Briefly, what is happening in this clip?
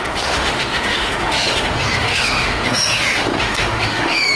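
A flock of gulls calling over a river.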